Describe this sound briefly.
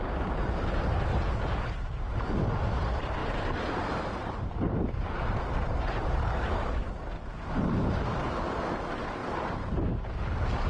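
Wind rushing over the microphone of a skier's action camera together with skis scraping across hard-packed snow.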